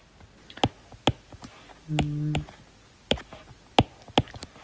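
A stylus tapping on a tablet's touchscreen: about six sharp, irregular taps, as a pen colour is picked in the note app. A brief, steady low hum comes about halfway through.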